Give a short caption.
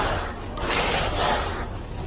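Long straightedge screed board being sawed back and forth across wet concrete.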